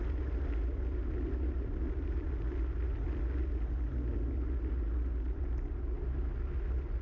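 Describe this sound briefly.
Steady rush and rumble of wind buffeting a handlebar-mounted camera's microphone as a road bicycle rides along an asphalt road, mixed with the hum of its tyres on the road.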